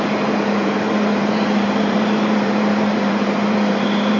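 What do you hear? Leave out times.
Steady drone of a car ferry's machinery, with a strong low hum.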